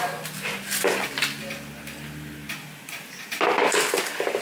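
Plastic lid of a food storage container being pressed down and its locking tabs snapped shut: a few light clicks, then a quick run of sharp clicks and knocks near the end.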